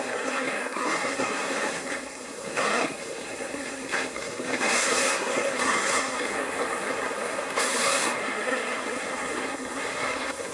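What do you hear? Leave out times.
Oxy-fuel cutting torch running with a steady roaring hiss as it is played on stainless steel compressor mounting bolts, which it cannot cut. Several brief, louder and higher hissing surges come through it.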